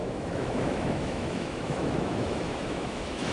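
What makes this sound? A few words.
wind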